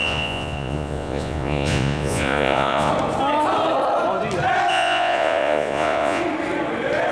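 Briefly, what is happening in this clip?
Players' voices echoing around a gymnasium, with a ball bouncing on the hardwood floor now and then.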